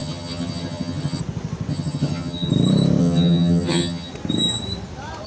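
A small motorcycle engine running close by with a fast, even putter, swelling louder for about a second midway, amid busy street noise. A short high-pitched beep comes near the end.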